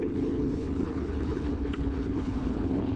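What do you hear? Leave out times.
Aprilia RSV4 Factory's V4 engine heard from on board, its note climbing and falling again and again as the rider opens and closes the throttle through a run of bends.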